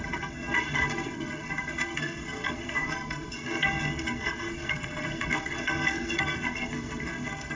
Lithuania, Tauragnai, metallic hedge
recorded with contact microphone. some metallic hedge protecting a young oak tree on the shore
31 August 2012